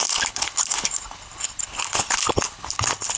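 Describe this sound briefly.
Glossy laminated sachets of powdered kissel mix crinkling and crackling as fingers rub, squeeze and shuffle them: a dense, quiet rustle full of sharp little crackles.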